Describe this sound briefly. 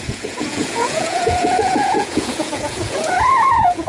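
Domestic chickens calling.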